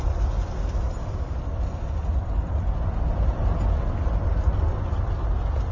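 Wind buffeting the camera microphone outdoors: a steady, uneven low rumble.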